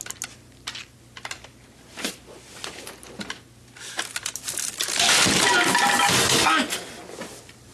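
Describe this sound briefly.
Small metal clicks and scrapes from a wrench turning the screws of a halo brace as they are backed out of the skull.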